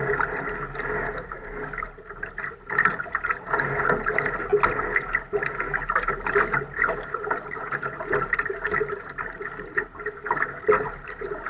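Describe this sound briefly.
Water gurgling and lapping against the hull of a Laser sailing dinghy moving in light air, an uneven, flickering wash with a few sharp knocks.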